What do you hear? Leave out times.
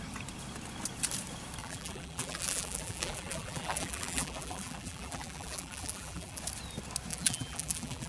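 A horse's hoofbeats on sand arena footing as it trots.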